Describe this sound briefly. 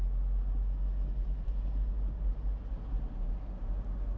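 Pickup truck driving, a steady low rumble of engine and road noise.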